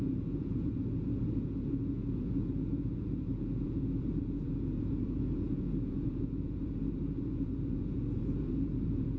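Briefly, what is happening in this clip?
Steady low cabin noise of a Boeing 737-800 in flight, heard from a seat over the wing: the drone of its CFM56-7B turbofans mixed with the rush of air past the fuselage. It holds even, with no change in pitch or level.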